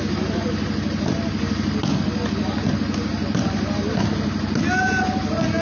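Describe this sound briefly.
Shooting volleyball in play: a few sharp smacks of the ball being struck.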